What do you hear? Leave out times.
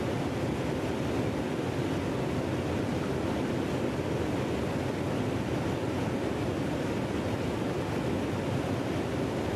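Small waterfall cascading over rock ledges into a shallow stream: a steady rush of falling and splashing water.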